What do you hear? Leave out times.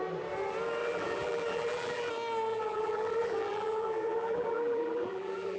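Car engine revving, its pitch swinging up and down again and again.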